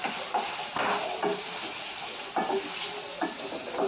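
Wooden spatula stirring and scraping food in a steel frying pan, with several short knocks against the pan, the loudest about a second in, over a faint steady sizzle of frying.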